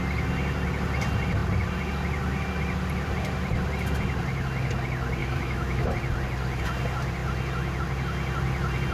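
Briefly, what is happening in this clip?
Heavy earthmoving machine's engine running steadily.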